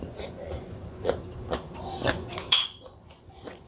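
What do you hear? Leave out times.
Metal spoon clinking and scraping against a ceramic bowl while eating, many small irregular clinks throughout, over a faint steady hum.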